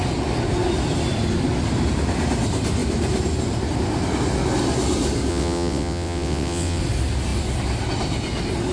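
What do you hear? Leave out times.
Freight train rolling past close by: a steady heavy rumble of the cars, with occasional clicks of the wheels over the rail joints.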